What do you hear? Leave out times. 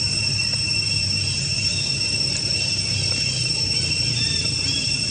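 Steady, unbroken high-pitched insect drone.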